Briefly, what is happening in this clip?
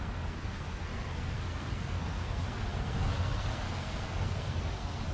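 Outdoor ambience with wind on the microphone.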